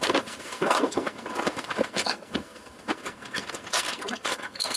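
Kitchen handling noise: a string of irregular small clicks and knocks, with a short high squeak about two seconds in and again near the end.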